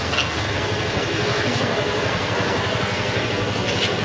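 Street traffic noise with car and motorcycle engines idling close ahead in slow traffic, a steady low rumble.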